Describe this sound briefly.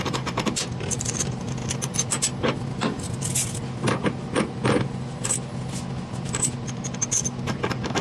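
Metal clinks, knocks and scrapes of a spindle shaper's cutter, collars and spindle nut being taken off and fitted by hand, some strikes ringing briefly.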